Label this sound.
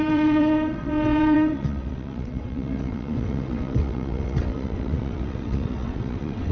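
train horn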